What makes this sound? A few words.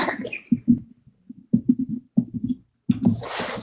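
footsteps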